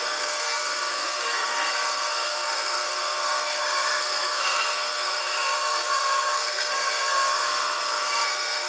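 Pegas scroll band saw running steadily, its narrow blade cutting a curved line through a wooden panel fed by hand.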